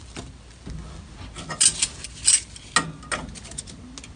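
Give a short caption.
Metal tools clinking, knocking and scraping against threaded steel gas piping as the pipe is wrenched loose and unscrewed from a furnace gas valve.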